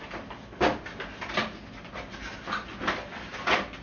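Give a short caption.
Handling noise from the recording device being moved and repositioned: a string of irregular knocks, clicks and rattles.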